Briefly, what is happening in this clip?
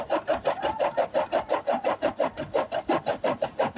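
Chaff cutter chopping green fodder.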